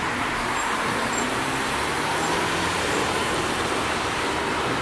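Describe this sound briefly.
Railroad crossing warning bells ringing steadily as a train's noise fades.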